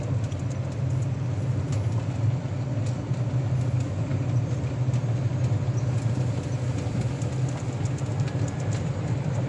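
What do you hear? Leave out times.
Steady low rumble of a moving vehicle, heard from on board.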